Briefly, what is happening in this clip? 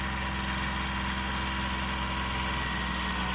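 Kubota B7100 compact tractor's three-cylinder diesel engine running at a steady speed while the tractor is driven along.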